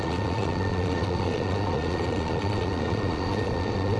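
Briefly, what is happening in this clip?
John Deere 6110R tractor's diesel engine running steadily under load while pulling a New Holland H7230 disc mower-conditioner through standing hay. Close to the mower, its spinning cutterbar and drive add a steady whine over the engine's rumble.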